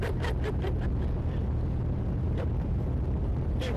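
Loud steady low rumble of a vehicle on the move, heard inside the cabin, with a man's brief laughter in the first second.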